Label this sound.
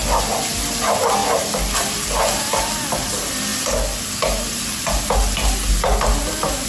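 frying onion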